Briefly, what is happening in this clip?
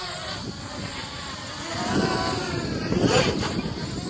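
Racing quadcopter's four brushless motors and propellers whining, lifting off and flying past with the pitch rising and falling as the throttle changes.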